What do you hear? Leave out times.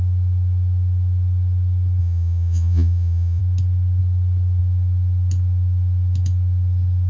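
Steady low electrical hum on the recording.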